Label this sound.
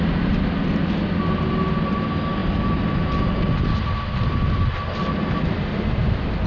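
truck engine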